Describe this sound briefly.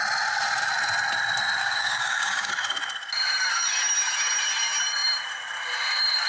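Zimo sound decoder in a Bachmann class 20 model locomotive playing class 20 diesel engine sounds through the model's small speaker: a steady, thin engine drone with no bass and a high whine that slowly falls in pitch.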